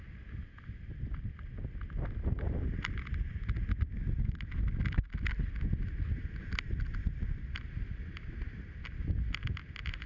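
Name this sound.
wind and water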